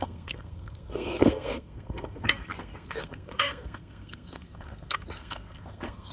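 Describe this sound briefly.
Eating sounds: chewing, with a metal spoon clicking in a clay bowl of liquid blood soup and small crunches and clicks throughout.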